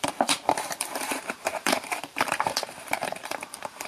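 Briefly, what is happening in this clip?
Samoyed puppy chewing a plastic water bottle: irregular crunching and crinkling of the thin plastic, with sharp cracks now and then.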